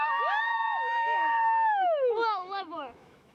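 Several children yelling together in one long, high, drawn-out shout that holds steady for about two seconds, then falls away in pitch near the end.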